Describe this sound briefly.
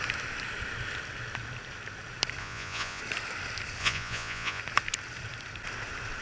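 Whitewater river rapids rushing steadily past a kayak.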